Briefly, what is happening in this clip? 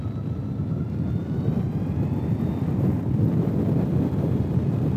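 Zero SR/F electric motorcycle riding.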